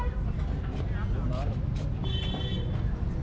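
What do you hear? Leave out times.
Street traffic.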